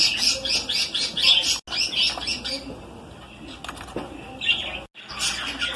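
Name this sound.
budgerigar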